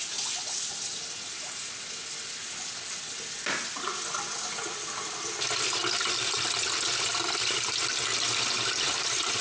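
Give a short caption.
Kitchen tap running into a stainless steel bowl of napa cabbage leaves and enoki mushrooms in the sink, water splashing over the vegetables as they are rinsed.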